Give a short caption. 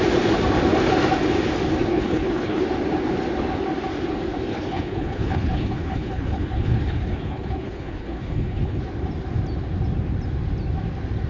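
Heavy Ludmilla-type diesel locomotives hauling a freight train, their engines running under load.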